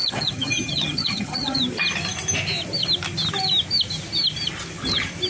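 Domestic chicks peeping over and over: short, high calls that each slide down in pitch, several a second, with a sharp tap about one and a half seconds in.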